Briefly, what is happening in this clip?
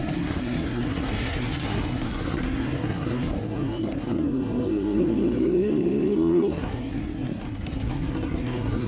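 Yamaha motocross bike's engine heard from on board, revving up and down again and again as the rider accelerates, shifts and backs off.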